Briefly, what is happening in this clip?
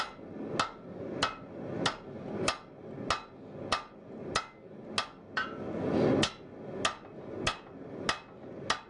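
Hand hammer striking red-hot truck spring steel on a swage block as it is forged into a tomahawk head.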